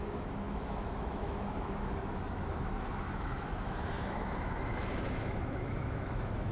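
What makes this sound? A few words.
motorcycle engine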